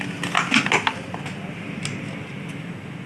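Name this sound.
extension board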